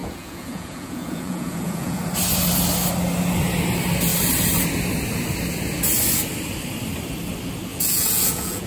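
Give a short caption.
NJ Transit passenger coaches rolling past close by.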